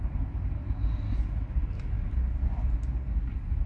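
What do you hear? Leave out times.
Low, steady rumble inside a car's cabin.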